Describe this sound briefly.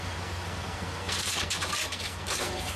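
Drilling rig floor machinery.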